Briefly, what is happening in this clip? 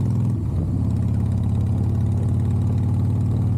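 Harley-Davidson Softail Heritage Classic's V-twin engine and exhaust running steadily on the move.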